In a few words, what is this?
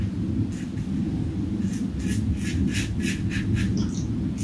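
razor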